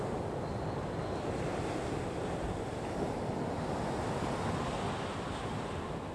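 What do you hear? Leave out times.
Jet engines of a Boeing 737-800 passing overhead on its arrival, a steady rush with a slowly sweeping, phasing tone.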